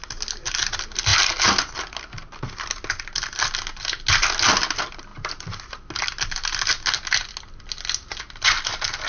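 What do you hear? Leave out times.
Foil wrappers of Panini Donruss Optic trading-card packs torn open and crinkled one after another, in repeated bursts of tearing with short pauses between.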